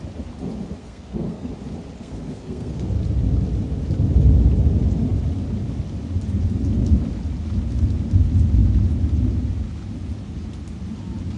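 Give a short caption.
A long roll of thunder over steady rain.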